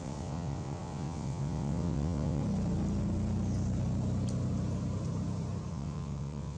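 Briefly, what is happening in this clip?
Motor traffic going by.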